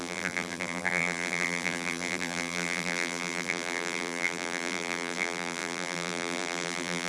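Ocean surf, with the wash of a spent wave pouring and swirling around an angler's waders in shallow water. Small ticks and clicks come through over it, with three sharper clicks about three and a half to five and a half seconds in.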